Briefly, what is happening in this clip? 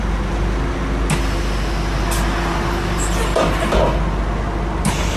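Scania N230UD double-decker bus's five-cylinder diesel idling steadily, heard inside the bus.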